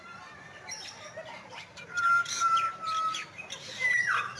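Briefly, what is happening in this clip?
Bali myna calling.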